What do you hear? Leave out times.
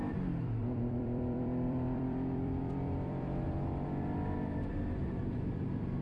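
Porsche 911 race car engine heard from inside the cockpit, driven flat out: its pitch climbs under full throttle and drops sharply at each gear change, over and over.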